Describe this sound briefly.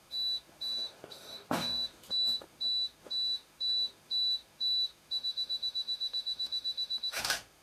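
Canon DSLR self-timer counting down.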